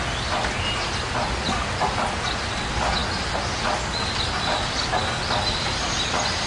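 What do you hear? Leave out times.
Steady rain falling, with domestic chickens clucking in short, repeated calls throughout.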